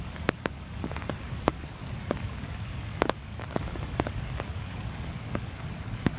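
Steady rain falling, with irregular sharp taps of larger drops striking close by.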